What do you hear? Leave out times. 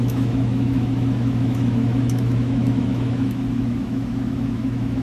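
Steady low hum with a faint even hiss, with a few faint ticks.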